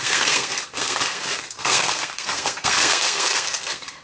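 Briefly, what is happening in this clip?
Paper packaging rustling and crinkling in irregular bursts as it is handled.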